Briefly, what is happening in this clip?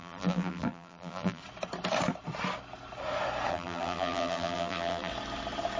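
Keurig single-serve coffee maker brewing, running steadily as coffee streams into a ceramic mug.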